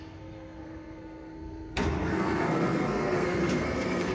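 CNC turret punch press running: a steady machine hum, then about two seconds in a sudden loud, dense run of rapid punch strokes through sheet steel.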